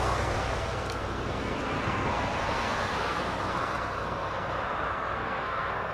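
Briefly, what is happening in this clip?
Highway traffic passing: vehicles swelling by one after another over a steady wash of noise.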